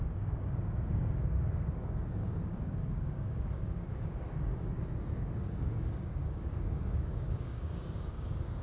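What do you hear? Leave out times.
Boeing 737-800's CFM56-7B jet engines at taxi power: a steady low rumble with no break.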